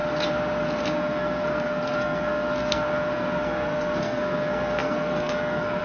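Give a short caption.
Carving knife whittling a wooden block by hand: scattered faint clicks as the blade slices off chips. A steady hum with a constant whine runs underneath and is the loudest sound.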